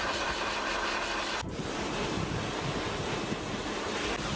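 Pressure washer jet spraying water onto a muddy tractor tyre and wheel, a steady loud hiss of spray. A low hum under it stops about a second in, where the spray sound changes.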